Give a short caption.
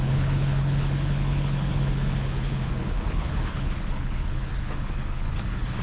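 Toyota Hilux Vigo pickup driving, heard from inside the cab: a steady engine drone with tyre and road noise on a wet road.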